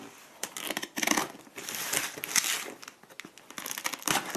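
A knife blade slitting the packing tape along a cardboard shipping box, with scraping, crinkling and tearing of tape and cardboard in irregular strokes, and one sharp click near the end.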